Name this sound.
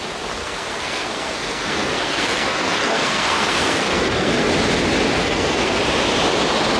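ocean waves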